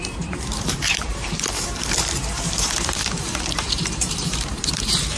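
Clothes being handled on a store rack: faint rustling of fabric and paper price tags, with scattered clicks of hangers, the sharpest about a second in and near the end, over a low steady hum.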